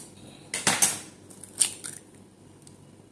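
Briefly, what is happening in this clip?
A hen's egg tapped several times against the rim of a ceramic bowl and cracked open.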